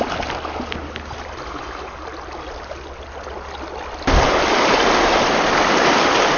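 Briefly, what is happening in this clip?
Shallow river water flowing over stones, a steady rush.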